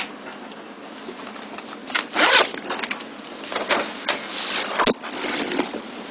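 A zip pulled briefly about two and a half seconds in, among light rustling and handling noises, then a single sharp knock a couple of seconds later.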